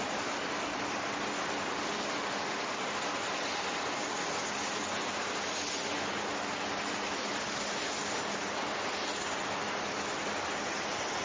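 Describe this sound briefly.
Steady rushing hiss of wind over an open chairlift on the ride up.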